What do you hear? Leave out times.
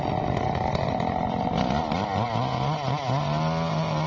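Stihl two-stroke chainsaw running at full throttle, cutting into a mahogany log, its engine note held steady under load.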